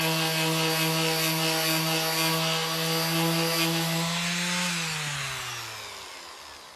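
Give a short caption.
Electric orbital finishing sander running steadily as it sands a resin-coated wooden cheese board.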